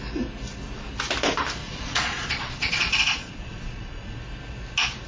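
Small hinged pet door in a homemade wooden frame, pushed through by a dog after the voice-controlled lock has released. There are a few clicks, a light metallic rattle from about one and a half to three seconds in, and one sharp knock about four and a half seconds in.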